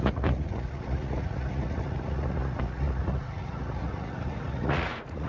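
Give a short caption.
Vehicle engine running steadily on the move, with road and wind noise, and a few sharp knocks or rattles along the way.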